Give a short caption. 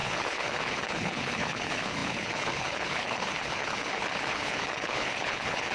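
Heavy rain falling steadily, an even hiss with scattered drop ticks.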